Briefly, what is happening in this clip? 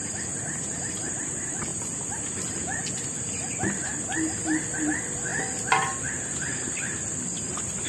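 Steady high-pitched chorus of insects.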